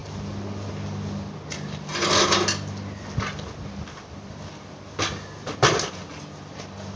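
Sharp knocks and clanks from an aluminium folding ladder and a plastic paint pail being handled as the ladder is climbed down and taken hold of to move, with a half-second rustle about two and a half seconds in. A low steady hum runs underneath.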